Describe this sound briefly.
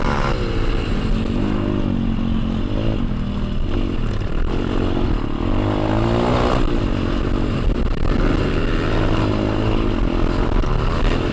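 Pit bike engine revving up and down again and again, heard from on board as the bike is ridden hard round a dirt motocross track.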